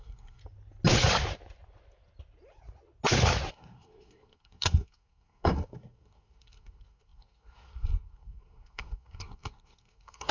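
Two shotgun shots from a Beretta 686 over-and-under, the first about half a second in and the second some two seconds later. Then lighter clacks and clicks as the gun is opened and reloaded, with a sharper clack near the end.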